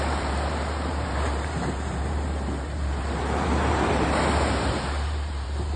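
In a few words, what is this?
sea waves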